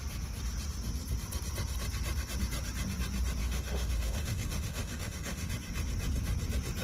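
Boiled potato being grated on a perforated metal hand grater: fast, regular rasping strokes.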